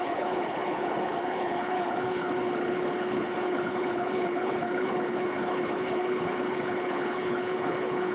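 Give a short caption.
Countertop blender running at high speed, blending cashews and water into a smooth cheese sauce.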